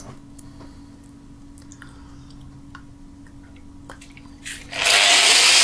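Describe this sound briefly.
A few light knocks and handling sounds.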